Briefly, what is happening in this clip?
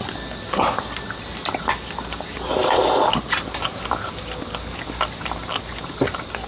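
Jindo dog licking ice cream from a small cup, with irregular wet lapping and smacking clicks and a few short louder bursts of licking.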